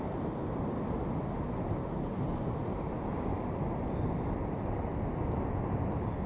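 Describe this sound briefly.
Wind buffeting the microphone over the steady wash of surf breaking and running up a sandy beach.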